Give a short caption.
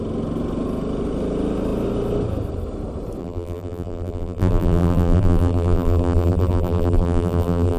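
Motorcycle engine running while riding, its note rising and falling with the throttle.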